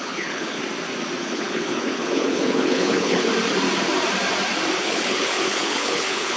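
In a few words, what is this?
engine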